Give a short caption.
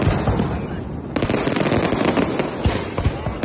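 Aerial fireworks going off overhead: a string of sharp bangs.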